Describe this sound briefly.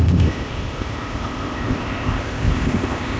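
Jet airliner engines rumbling steadily, with a faint high whine over the low noise.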